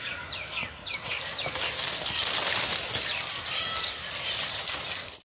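Outdoor ambience of small birds making quick, high, falling chirps over a thin wavering whistle, with rustling of leaves in the shrubs. The sound cuts off abruptly into dead silence about five seconds in.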